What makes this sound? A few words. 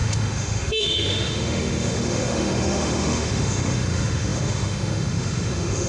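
traffic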